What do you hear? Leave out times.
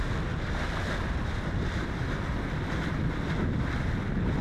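Wind buffeting the microphone over the rush of the bow wave along a sailing yacht's hull under sail: a steady, loud, rumbling noise.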